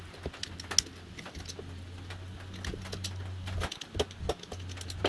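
Screwdriver and loose metal parts clicking and tapping against the burner of an old brass blowtorch being taken apart by hand, over a low steady hum that drops out briefly a little past the middle.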